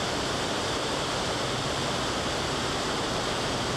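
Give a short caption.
Steady rush of wind buffeting an externally mounted camera on a small aerobatic airplane in flight, with the aircraft's engine and propeller droning steadily underneath.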